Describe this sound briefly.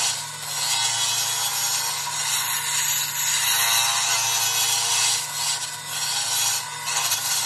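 Wood lathe running with a steady low hum while a turning tool cuts a spinning canary wood handle blank.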